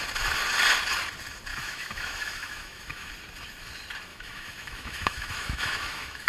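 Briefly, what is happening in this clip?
Skis scraping and hissing over tracked piste snow, swelling and fading with each turn, with a few sharp knocks.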